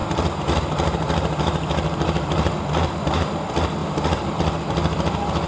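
Diesel engine of a hot farm class pulling tractor idling steadily while hooked to the sled, waiting for the green flag; the engine has the sound of a Cummins diesel.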